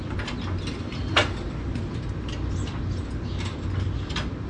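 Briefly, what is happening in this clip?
Motorcycle lift being worked under a heavy touring motorcycle, with scattered metallic clicks and clanks.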